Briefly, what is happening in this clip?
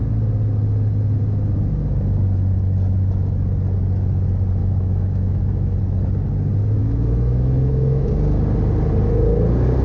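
Rotax 582 two-stroke engine of an X-Air 582 microlight running at low power while taxiing, heard from the open cockpit, its pitch stepping up and down with small throttle changes.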